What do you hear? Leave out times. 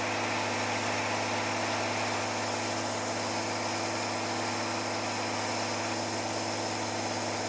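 Niigata (now IHI Power Systems) 13.3-litre turbocharged, intercooled railcar diesel engine, as fitted to JR Hokkaido KiHa 201/261 units, running steadily on a test stand. A thin, high turbocharger whine sits over the engine's low hum.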